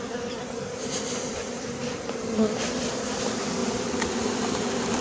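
Honeybees flying around an opened colony, a steady buzzing hum.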